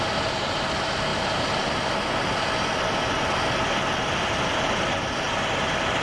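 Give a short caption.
Helicopter in flight heard from inside the cabin: a loud, steady drone of engine and rotor with a constant whine running over it.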